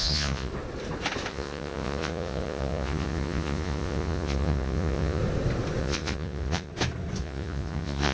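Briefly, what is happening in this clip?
Steady rumble of gale-force wind and waves heard through a sailboat's hull.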